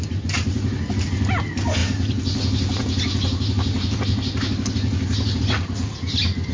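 Newborn Shih Tzu puppies giving a few short, thin rising squeaks while nursing, over a steady low hum.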